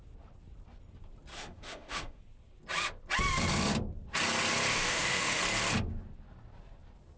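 Cordless drill working into wooden framing: three quick trigger blips, then a short run whose pitch drops as it comes under load, and a longer steady run of about two seconds.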